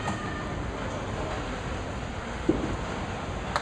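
Candlepin bowling alley din: a steady rumble of balls rolling down the wooden lanes, with a thud about two and a half seconds in and a sharp knock near the end.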